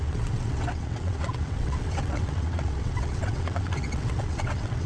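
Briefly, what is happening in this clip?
Backhoe loader's engine running steadily while the boom and bucket dig, with frequent clanks and knocks from the bucket, linkage and digging throughout.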